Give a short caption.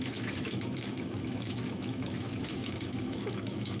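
Mini martabak pastries deep-frying in a pot of hot oil: a steady sizzle peppered with fine crackles and pops.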